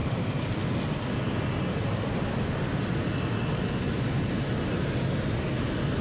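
Diesel engine of a concrete boom pump truck running steadily, a loud low drone that cuts off suddenly near the end.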